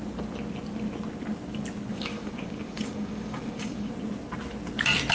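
Soft chewing with faint scattered mouth clicks, then, near the end, a quick cluster of louder clinks and scrapes as a stainless knife and fork cut food on a ceramic plate.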